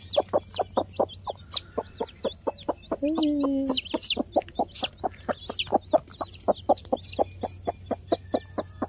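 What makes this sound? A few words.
chicken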